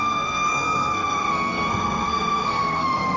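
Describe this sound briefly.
Fire truck siren on a tiller ladder truck responding to a call.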